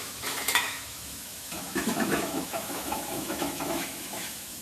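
Alu vadi deep-frying in hot oil in a kadhai, the oil sizzling with a steady hiss. A couple of metal clinks come about half a second to a second in.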